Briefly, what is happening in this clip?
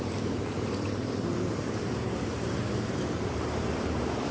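Vehicles wading through floodwater on a road: a steady engine hum under the wash and slosh of water.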